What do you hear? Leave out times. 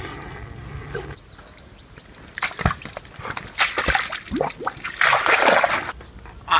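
Feet wading through wet mud and muddy water.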